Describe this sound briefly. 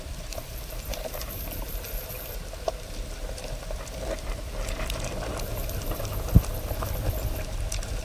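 Underwater sound picked up through a camera's waterproof housing: a low rush of moving water with many scattered sharp clicks and crackles.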